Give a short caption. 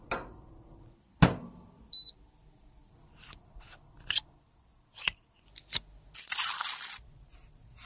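Close-miked handling of lipstick tubes and small makeup tools.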